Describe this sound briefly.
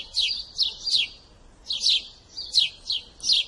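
House sparrow chirping.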